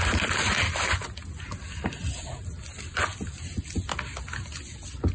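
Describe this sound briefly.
Plastic bag crinkling and rustling as wet cement is scooped out of it by hand and pressed on.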